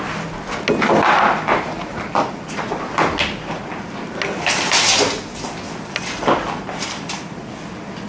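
Scattered knocks, clicks and rustles of movement as two people get up from plastic chairs and handle a clipboard and a measuring tape, with the loudest knock about a second in.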